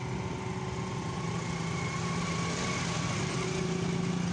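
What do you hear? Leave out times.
Small motorcycle engine running while being ridden, with wind and road noise.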